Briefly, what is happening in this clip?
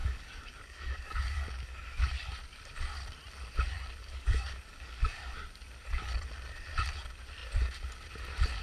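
Wind buffeting the microphone in gusts.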